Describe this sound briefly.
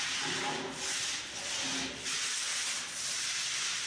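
Paint roller on a long pole rolled up and down a wall.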